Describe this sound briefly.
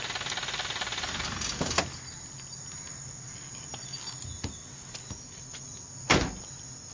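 Jeep engine running as it rolls up and slows.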